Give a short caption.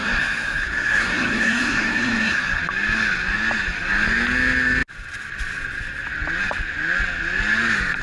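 Snowmobile engine running under way, its pitch rising and falling again and again as the throttle is opened and eased, with a steady high whine over it. The sound breaks off and picks up again abruptly several times.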